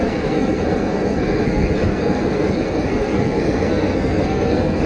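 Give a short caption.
Distant 060-EA electric locomotive approaching with a passenger train: a steady, even rumble with no distinct events.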